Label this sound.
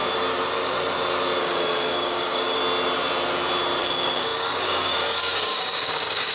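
table saw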